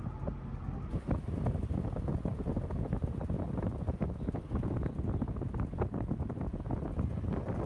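Large industrial exhaust fan running behind a louvred metal grille: a loud, steady rush of air, with the fan's outflow buffeting the microphone.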